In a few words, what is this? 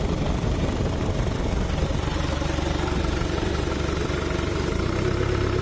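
diesel engine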